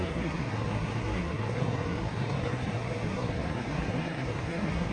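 Steady low rumble and hiss of airport noise heard through terminal window glass, with no distinct events.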